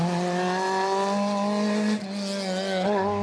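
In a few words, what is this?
rally car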